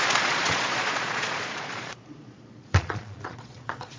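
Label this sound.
crowd applause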